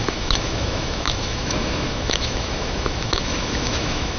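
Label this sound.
clicks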